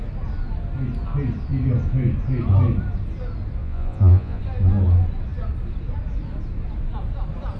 Chiang Kai-Shek Memorial Hall - Sound Test
Sound Test, Sony PCM D50 + Soundman OKM II
18 August 2013, 16:32